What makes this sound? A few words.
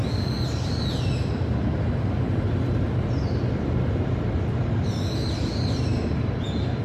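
birds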